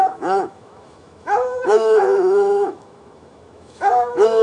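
Hound barking in pitched, drawn-out barks: two short ones at the start, a longer run of barking about one and a half seconds in, and two more near the end.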